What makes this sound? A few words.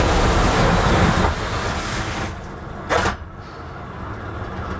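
vehicle engine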